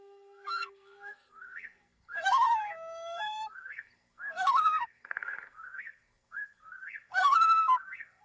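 Birdsong in the background soundtrack: short rising chirps around three louder warbling calls, with a brief trill between the second and third. A held flute-like note stops about a second in.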